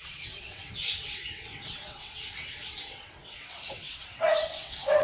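Close mouth sounds of a man drinking from a glass while eating, with small smacks and swallows. Near the end come a few short, high squeaks, the loudest sounds here.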